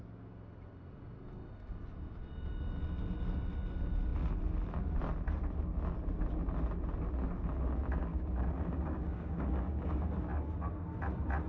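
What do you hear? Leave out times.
Inside a streetcar: a steady low hum while the tram stands waiting.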